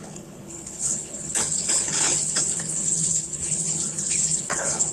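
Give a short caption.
Fish curry simmering in a pan with a bubbling hiss.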